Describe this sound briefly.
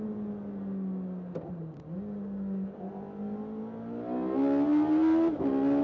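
Suzuki Hayabusa inline-four engine of an MK Indy sports car, heard onboard, pulling through the gears: the revs climb and fall again and again, with a short sharp crack where the pitch drops at each gear change.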